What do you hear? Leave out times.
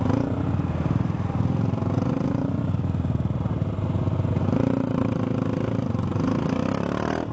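Motorcycle engine running on the move, heard from on the bike, its note shifting up and down several times as the rider works the throttle in traffic, over steady road noise.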